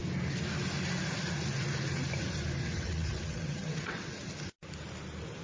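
Wheat-flour and besan batter with potato and onion frying in oil in a non-stick pan: a steady sizzle while it is spread around with a spoon. There is a short click about four seconds in, and the sound cuts out for a moment soon after.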